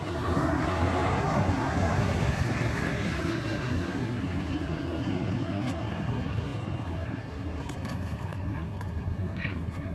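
Steady road and engine noise inside a moving car, with a few faint sharp clicks in the second half.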